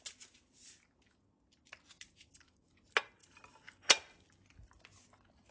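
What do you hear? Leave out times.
Scottish terrier eating wet dog food from a ceramic bowl.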